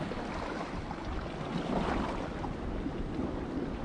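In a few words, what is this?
wind and waves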